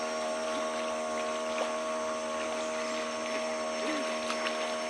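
A steady, even-pitched droning hum over a constant hiss, with a few faint short chirps and ticks.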